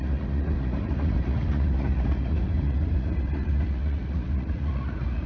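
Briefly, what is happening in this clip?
Freight train of tank cars and hoppers rolling past.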